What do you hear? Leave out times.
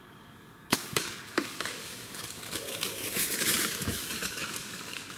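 A Gearhead T24 compound bow is shot.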